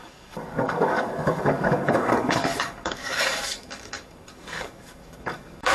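Paraffin wax rubbed and scraped along a metal handrail for a few seconds. Near the end comes a sharp, loud crack of a skateboard tail snapping down as the skater pops an ollie.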